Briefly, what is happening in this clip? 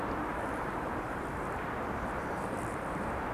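Steady low outdoor rumble with a faint steady hum running through it.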